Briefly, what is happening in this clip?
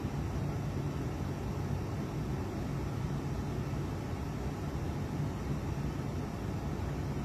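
A vehicle's engine running with a steady low hum, heard from inside the cab along with even cabin noise.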